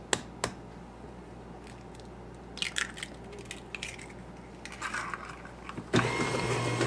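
An egg is rapped a few times on the rim of a stainless steel mixing bowl and its shell crackles as it is pulled apart. A KitchenAid stand mixer then switches on a little before the end and its motor runs steadily.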